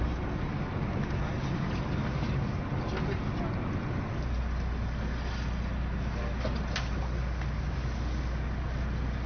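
Steady low hum of a whale-watching boat's engine, with wind noise on the microphone. The deepest part of the hum fades about half a second in and comes back strongly a little before the middle.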